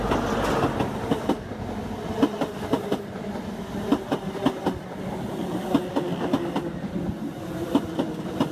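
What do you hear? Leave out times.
High Speed Train running slowly into the platform.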